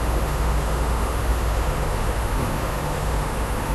quiet interior station platform
atmos, atmosphere, field-recording, light-rail, metro, quiet, station, suburban, subway, train, train-station, travel, travelling, tube, underground